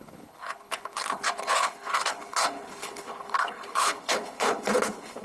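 An old gasket being peeled and scraped off the sheet-metal mounting face of a gas furnace's collector box by a gloved hand. It is a run of irregular, short scraping and rubbing strokes that starts about half a second in and stops shortly before the end.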